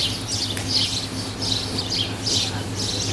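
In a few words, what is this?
chirping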